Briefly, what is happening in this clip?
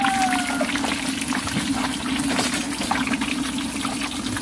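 Running water with a steady low hum beneath it and many small clicks and knocks.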